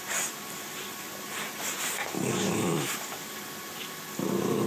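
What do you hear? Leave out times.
Dog growling low, in three grumbles.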